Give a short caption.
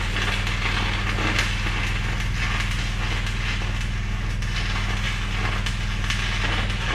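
Electric arc welding.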